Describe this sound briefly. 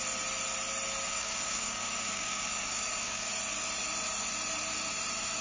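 A CNC 3018 laser engraver running an etching job: a steady mechanical hum with a thin, constant whine, from the laser head's cooling fan and the machine's motors.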